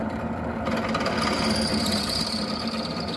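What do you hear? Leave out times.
A few handling clicks.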